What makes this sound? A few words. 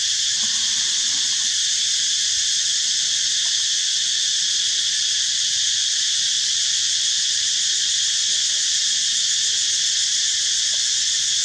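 insects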